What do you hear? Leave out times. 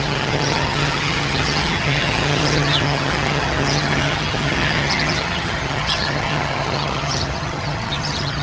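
Cessna CitationJet CJ2's twin Williams FJ44 turbofans at low taxi power, heard from a distance as a steady low rumble with a faint high whine.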